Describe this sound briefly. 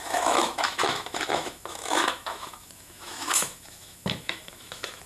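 Scissors cutting down the crease of a foil-lined drinks carton.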